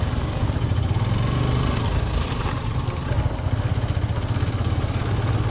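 Yamaha motorcycle's engine running steadily as the bike rides over a rough dirt track.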